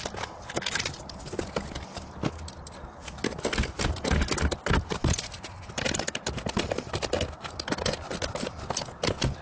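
Socket ratchet clicking in short, irregular runs as it drives in the screws that hold the engine's PCM to its mount, with knocks of the tool against the module.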